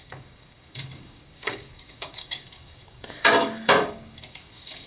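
Scattered light clicks and rattles of wires with crimped connector ends being handled against a sheet-metal electrical enclosure, with a denser clatter about three and a half seconds in.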